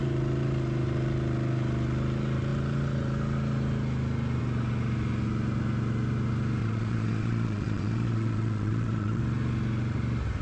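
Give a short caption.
Can-Am Renegade 1000R's V-twin engine running steadily at light throttle while the ATV wades through shallow creek water.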